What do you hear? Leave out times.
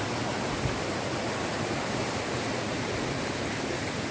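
Hot-spring water rushing steadily over rocks, a continuous loud rush of flowing water.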